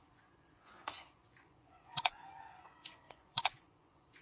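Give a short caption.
Spoon and fork clicking and scraping against a plate during a meal.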